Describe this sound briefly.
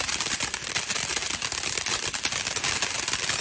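Ground fountain fireworks spraying sparks with a steady hiss.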